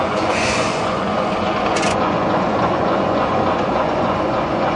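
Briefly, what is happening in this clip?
Lock forming machine running, its motor-driven forming rollers rolling galvanized sheet metal into a drive-cleat strip: a steady mechanical whir with metal rattle.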